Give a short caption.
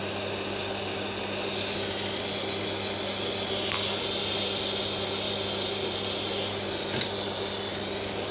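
Small butane gas hot-air tool hissing steadily as it shrinks heat-shrink tubing onto a coax cable, over a low steady hum.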